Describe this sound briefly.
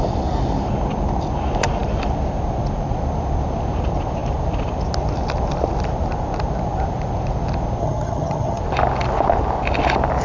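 Steady low outdoor rumble on the camera microphone, with scattered small clicks and taps from handling a baitcasting rod and reel while fishing a spinnerbait.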